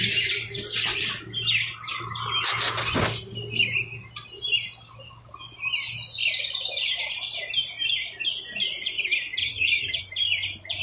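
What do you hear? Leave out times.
Wild songbirds chirping and singing.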